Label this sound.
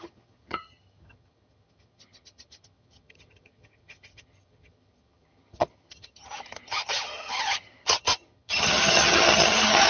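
cordless drill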